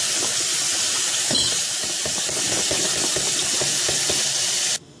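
Kitchen tap running onto fiddleheads in a collapsible colander as they are rinsed: a steady rush of water splashing over the fern shoots. It cuts off suddenly near the end.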